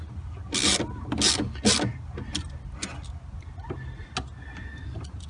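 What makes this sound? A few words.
ratchet wrench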